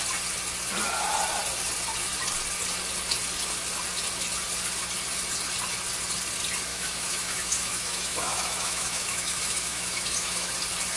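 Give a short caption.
Steady running-water trickle from a home aquarium setup, with a low steady hum underneath. A few faint, brief handling sounds stand out here and there.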